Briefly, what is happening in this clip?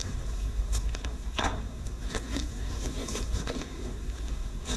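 Slime being pressed, folded and kneaded by fingers, giving scattered sharp sticky pops and crackles, some louder than others.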